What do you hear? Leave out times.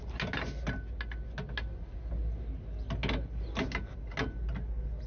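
Hand tools on a car's front suspension.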